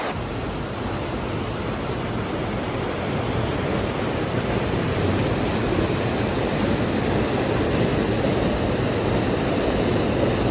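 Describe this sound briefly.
Steady rush of a mountain stream tumbling over small waterfalls in a rocky gorge.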